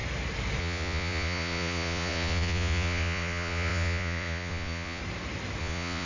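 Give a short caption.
A steady low mechanical rumble.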